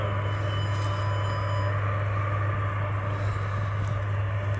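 Boeing 747-400's jet engines running at taxi power: a steady low rumble with a faint high whine over it.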